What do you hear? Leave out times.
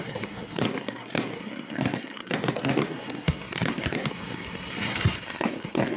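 Aerial fireworks barrage.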